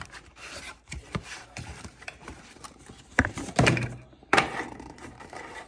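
Cardboard watch box being opened and its hexagonal tin taken out and set on a desk: rubbing and scraping of cardboard with scattered knocks, the loudest a little past the middle.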